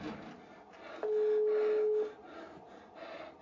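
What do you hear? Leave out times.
Telephone ringback tone heard from a mobile phone held to the ear.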